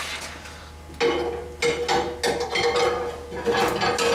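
Metal axle rod clanking and scraping as it is pushed through the axle holes of a kerosene heater's wheel cart frame: from about a second in, a string of sharp metal knocks over a ringing metallic tone.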